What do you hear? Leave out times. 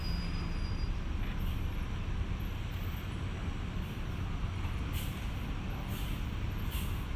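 Diesel engines of a Mercedes-Benz coach bus and a Hino 500 tanker truck driving off a ferry ramp onto steel deck plates, with a few sharp metallic clanks.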